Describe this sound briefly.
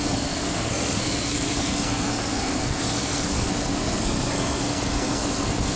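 Friction stir welding machine running as its spinning tool travels along a seam in an aluminium cold plate: a steady hum with one constant tone over an even hiss.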